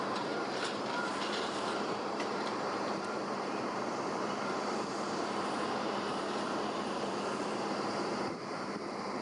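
Jet airliner engines at high power: a loud, steady rush of noise that weakens near the end and then cuts off suddenly.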